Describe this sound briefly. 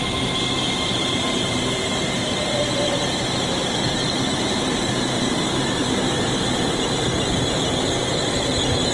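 GWR Class 800 Intercity Express Train moving slowly along the platform, its running noise carrying steady high-pitched squealing tones.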